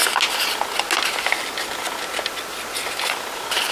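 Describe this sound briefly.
A 15 cm sheet of origami paper being handled, opened out and creased by hand: quiet, irregular rustling and crinkling with sharp paper snaps.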